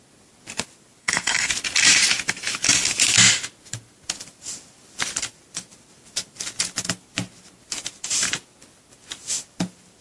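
Disc being pressed into a blue plastic Blu-ray case, with a quick run of plastic clicks and rattles about a second in, then scattered light clicks and taps as the case is handled.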